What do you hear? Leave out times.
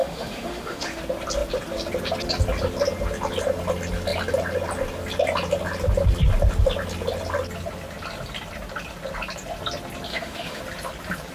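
Water dripping and pattering in scattered irregular drops.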